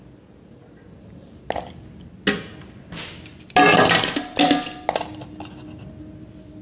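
Die-cast toy cars clinking and knocking as they are handled and set down, with a short clattering rattle about three and a half seconds in, the loudest sound.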